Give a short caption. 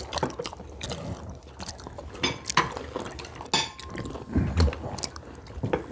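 Chopsticks and forks clicking and tapping on plates, with people chewing food, as a series of scattered light clicks.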